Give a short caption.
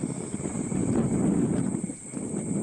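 Steady, loud low rumbling noise of a moving ride over the rainforest, picked up on a camcorder microphone, with indistinct voices in it.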